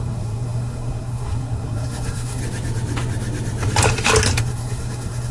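Hands rubbing together, a soft dry hiss, followed by a couple of sharp slapping strokes about three and a half seconds in, over a steady low hum.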